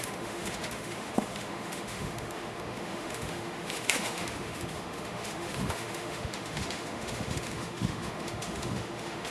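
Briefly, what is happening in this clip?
Foil blind bag crinkling and rustling with scattered small crackles as it is handled and opened.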